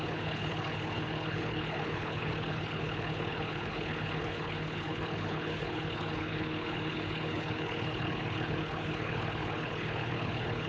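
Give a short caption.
A steady motor hum with an even, unchanging pitch, broken by a few faint clicks.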